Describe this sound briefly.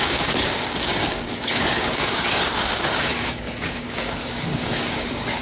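Clear plastic packaging bag crinkling and rustling as a jacket is pulled out of it.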